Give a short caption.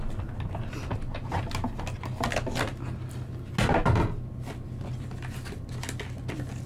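Clear plastic cutting plates being lifted and knocked against the die-cutting machine, with paper and tape rustling as a die is freed from stamped cardstock. Scattered sharp clicks.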